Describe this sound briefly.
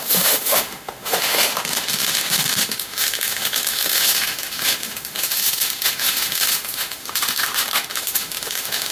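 Small cardboard blind box being torn open by hand, with scattered sharp rips and snaps.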